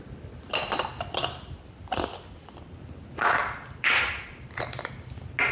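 Hard plastic cosmetic case being handled: a string of sharp clicks and knocks, the loudest about halfway through.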